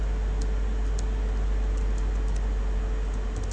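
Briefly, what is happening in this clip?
Computer keyboard being typed on, a few scattered keystrokes as a word is keyed in, over a steady low hum and hiss.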